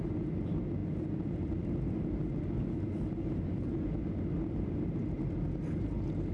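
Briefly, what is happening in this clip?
Steady cabin noise inside a Boeing 737-800 in flight: its CFM56-7B turbofan engines and the airflow past the fuselage make a constant low rumble, heard from a seat behind the wing.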